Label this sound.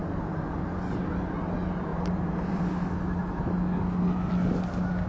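engine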